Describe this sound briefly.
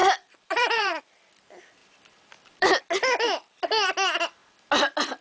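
A baby laughing hard in repeated bouts of gleeful belly laughs, each a quick run of pulses, with short sharp coughs between some of the bouts that set the laughing off.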